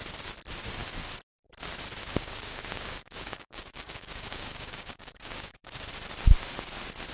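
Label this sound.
static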